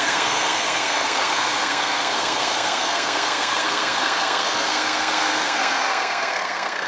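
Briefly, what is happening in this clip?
Ninja Ultima food processor motor spinning up with a rising whine.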